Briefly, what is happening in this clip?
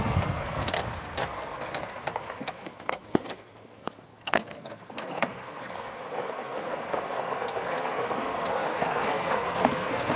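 Lifted E-Z-GO golf cart driving a dirt trail: a steady rush of tyre and ride noise with many small knocks and rattles.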